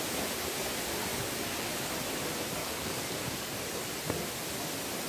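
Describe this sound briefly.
Steady rushing of a waterfall and its stream, an even hiss.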